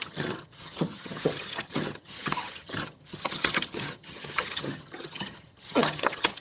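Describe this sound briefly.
Slime being pressed and squished by hand. First come quick sticky pops and squelches. After a short break, a foamy, bubbly slime being kneaded gives a steady crackling hiss with sharper pops.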